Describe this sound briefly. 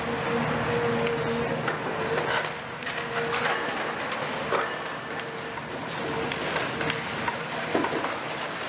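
Caterpillar 340F high-reach demolition excavator running under load as its demolition jaw tears and crushes steel roof structure, with scraping, clanking and crashes of falling metal debris.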